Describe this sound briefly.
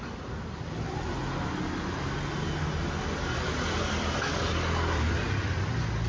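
Street traffic of cars and motor scooters passing one after another, each engine swelling and fading, with a steady street hum beneath.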